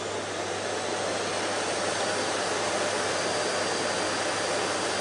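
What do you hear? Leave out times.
Miele bagged cylinder vacuum cleaner switched on.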